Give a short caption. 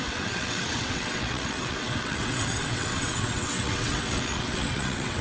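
Double-stack container train's well cars rolling steadily past on the rails, a continuous rumble of wheels on track.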